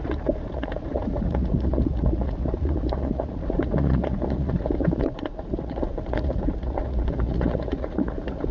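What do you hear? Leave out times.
Water noise heard through a submerged camera: a low, muffled rumble of moving water with scattered crackles and clicks.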